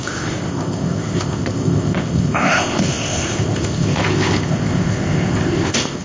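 Rubber hood seal being pulled off the cowl of a Toyota Prius: a handful of sharp clicks and snaps as it comes away from its retaining clips, the loudest near the end, over a steady low background hum.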